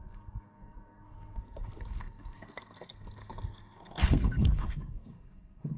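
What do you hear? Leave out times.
Water sloshing and splashing in a tarp-lined open-air bath as a person shifts about in it: a few separate splashes.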